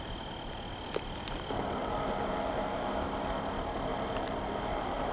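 Field insects trilling in a steady, pulsing high chorus. A couple of small clicks come early, a faint low hum joins about one and a half seconds in, and a short rustle comes near the end.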